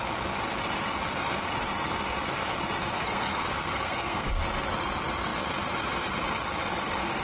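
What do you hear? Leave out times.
Steady hiss of a jeweler's gas soldering torch flame playing on a piece to flow hard solder into its joints. A few dull low bumps.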